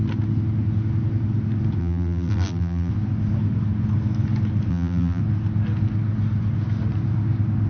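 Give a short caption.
Steady low engine hum, even and unchanging, with a few faint clicks.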